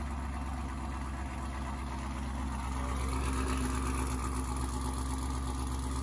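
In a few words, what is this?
car engine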